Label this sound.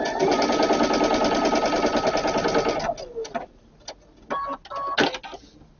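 sewing machine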